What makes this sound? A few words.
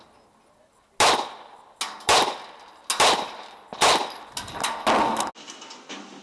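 pistol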